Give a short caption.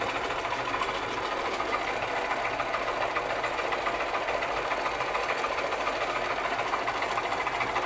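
Sewing machine running steadily without stopping, an even mechanical rattle of stitching.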